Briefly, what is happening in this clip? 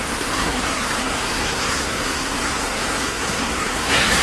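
Shallow stream flowing and trickling steadily over a gravel bed.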